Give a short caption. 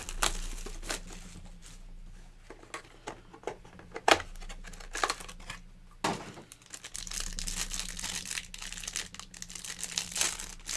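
Handling and opening a small cardboard trading-card hobby box and tearing into a card pack.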